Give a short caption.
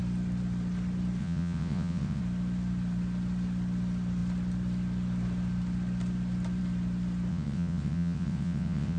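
Small motorboat's engine running at a steady speed, a constant low drone that holds unchanged, likely from a coaching launch pacing a rowing eight.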